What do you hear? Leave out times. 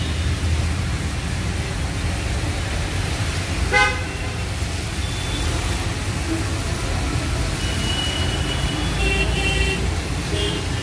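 Road traffic on a wet road: engines and tyres rumbling steadily, with a few short car and motorbike horn toots.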